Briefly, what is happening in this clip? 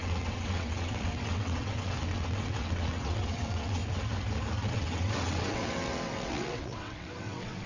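A Super Gas drag roadster's engine running with a loud, heavy low rumble while staged on the starting line.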